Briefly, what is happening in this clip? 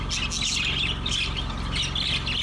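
A flock of budgerigars chattering continuously, many short chirps and squawks overlapping, over a steady low hum.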